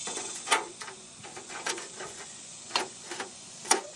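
Whirlybird turbine vent base and its flashing being shifted about on asphalt shingles: a run of irregular knocks and scrapes, with about six sharper clacks.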